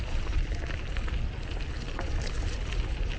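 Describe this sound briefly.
Wind rumbling steadily on the microphone while cycling, with scattered light clicks and ticks.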